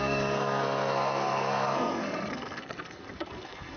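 Boat motor running steadily, then shut off about two seconds in, its pitch sliding down as it winds to a stop. After that only a quieter hiss with a few light knocks remains.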